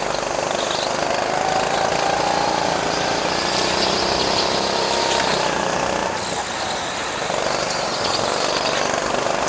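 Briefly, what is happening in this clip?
Go-kart engine heard from on board, its note rising as it accelerates down each straight and dropping away into each corner, over and over through the lap. High squeals come in through the turns, typical of tyres sliding on a smooth indoor track surface.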